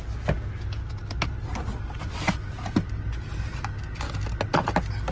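Plastic socket-set case being unlatched and opened, with several sharp clicks and snaps, the loudest pair about four and a half seconds in, as chrome sockets are handled. A steady low hum runs underneath.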